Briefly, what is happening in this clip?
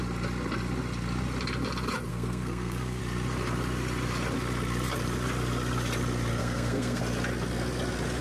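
JCB 3DX backhoe loader's diesel engine running under load, its pitch dropping and climbing back several times.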